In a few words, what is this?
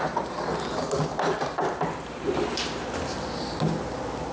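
hand saw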